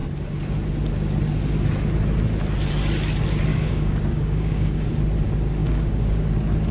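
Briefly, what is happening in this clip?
2011 Toyota Tacoma TRD 4x4 crawling over a rough dirt trail: a steady low engine hum and tyre rumble, with wind on the microphone and a few brief rattles and knocks from the bumps.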